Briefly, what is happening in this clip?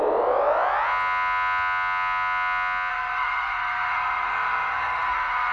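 Heavily effected electric guitar.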